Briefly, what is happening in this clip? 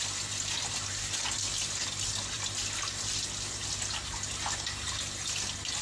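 Kitchen tap running onto a plate held under it in the sink, water splashing off the plate.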